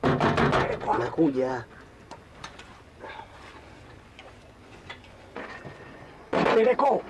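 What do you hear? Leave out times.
Loud knocking, a run of about four quick blows.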